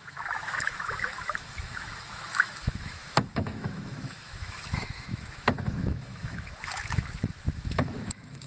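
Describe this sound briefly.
Kayak paddles dipping into and pulling through calm river water.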